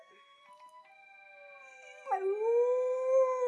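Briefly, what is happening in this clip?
Dog howling in long, wavering held notes.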